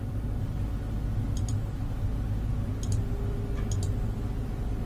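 Computer mouse button clicking three times, each a quick press-and-release pair, about one and a half, three, and four seconds in, over a low steady hum.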